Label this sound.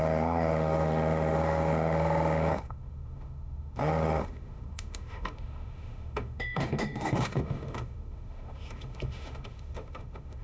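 desoldering gun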